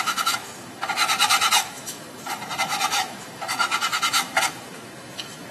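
Sanding pad rubbed quickly back and forth over a joint on a plastic model kit's hull to level it: faint rasping strokes in short spells of about a second, with brief pauses between them.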